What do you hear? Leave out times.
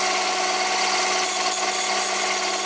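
Chinese mini lathe's motor and spindle running steadily, turning a diamond lapping wheel.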